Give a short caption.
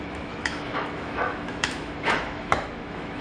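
A metal spoon and metal chopsticks clinking and scraping against a stainless steel bowl while bibimbap is mixed: irregular clinks over a low steady hum.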